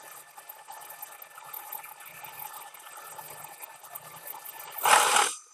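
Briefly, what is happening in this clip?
End mill in a Bridgeport milling head taking the last pass along a long metal shim on a planer mill: a steady crackling hiss of cutting with a thin steady tone.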